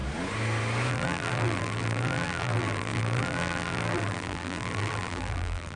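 Honda H22A 2.2-litre four-cylinder engine revved four times in a row, each rev rising and falling over about a second. The engine note fades off near the end.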